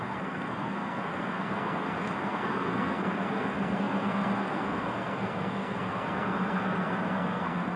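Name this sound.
baseball bat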